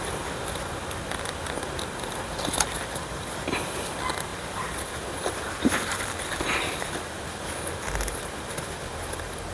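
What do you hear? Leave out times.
Onions being pulled by hand from garden soil: rustling of stalks and leaves and crumbling earth, with a few short cracks and snaps scattered through.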